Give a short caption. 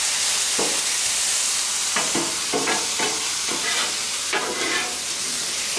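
Thin-cut carne asada and diced potatoes sizzling on a hot Blackstone flat-top griddle, with flat metal spatulas scraping and clacking against the steel cooking surface now and then as the meat is turned and chopped.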